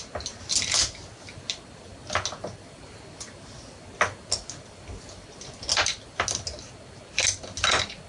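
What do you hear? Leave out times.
Irregular light clicks and taps in small clusters with short pauses between: makeup brushes and an eyeshadow palette being handled on a tabletop.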